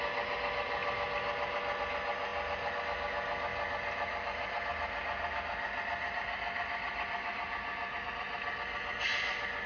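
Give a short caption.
Model diesel locomotives running with a steady engine drone.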